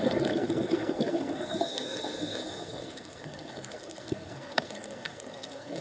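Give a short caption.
Scuba diver's breathing heard underwater.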